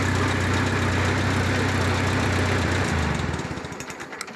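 1949 Farmall Super A's four-cylinder engine idling steadily. About three seconds in it is shut off and runs down, its firing slowing and fading out over about a second and a half. A few light clicks come near the end.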